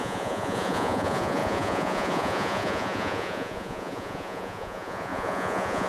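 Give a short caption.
Small Black Sea waves breaking at the water's edge and washing up over a sandy beach, four swells of surf.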